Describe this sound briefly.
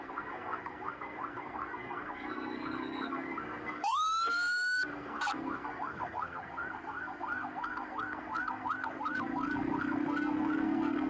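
Emergency sirens.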